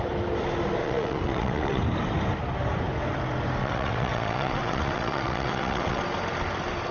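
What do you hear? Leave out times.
A Peterbilt 379 semi truck's Caterpillar C15 inline-six turbo diesel idling with a steady low rumble.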